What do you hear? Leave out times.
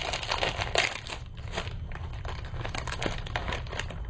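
Plastic packaging of a Heroclix figure crinkling and rustling continuously with many small crackles as it is handled and opened by hand.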